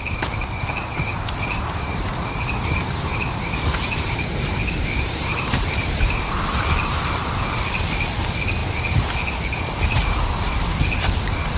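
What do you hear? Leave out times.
Night-time field ambience: crickets chirping in a steady, evenly pulsing high trill over a low rumble.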